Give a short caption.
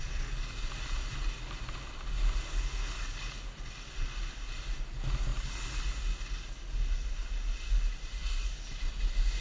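Wind buffeting the microphone of a helmet-mounted camera on a downhill ski run, with the hiss of skis sliding on packed snow swelling and fading from turn to turn.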